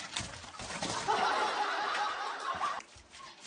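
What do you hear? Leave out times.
People laughing.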